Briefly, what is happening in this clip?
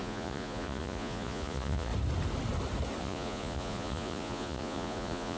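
Shallow rocky river running steadily over stones.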